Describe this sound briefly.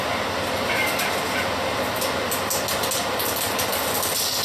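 Steady rushing background noise, with a few brief crinkling rustles from something being peeled by hand.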